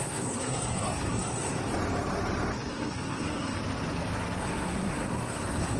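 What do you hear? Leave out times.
Heavy cargo trucks' engines running steadily on the road as a convoy of lorries moves off.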